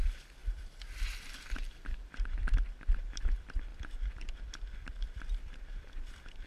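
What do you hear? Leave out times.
Footsteps of someone walking over stony ground through scrub, with dull irregular thumps and small crunches, and brush rustling against clothing.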